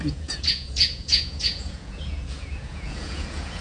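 A bird chirping: about five short, high chirps in quick succession, roughly three a second, then fainter ones, over a low steady hum.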